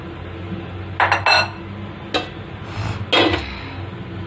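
About four clinks and knocks of kitchenware. A glass bowl with a spoon is moved off the gas stove and a metal kadai is set down on the burner, the last knock ringing briefly.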